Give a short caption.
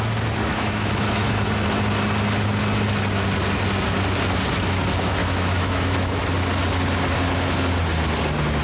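Motorboat engine running steadily at cruising speed, a loud low hum.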